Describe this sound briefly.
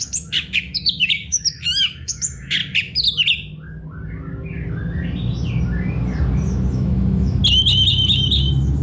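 Orange-headed thrush singing.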